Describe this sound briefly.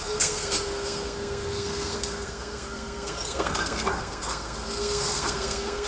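Hydraulic demolition excavator working its crusher jaw on a concrete wall: the engine and hydraulics run with a steady whine and low rumble, while concrete cracks and rubble falls in sharp crunches.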